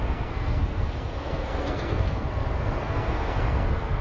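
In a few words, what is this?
bicycle ride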